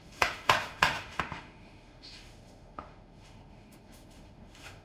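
Kitchen knife cutting down through a watermelon wedge onto a cutting board: four sharp knocks in quick succession about half a second in, then a single fainter knock about three seconds in.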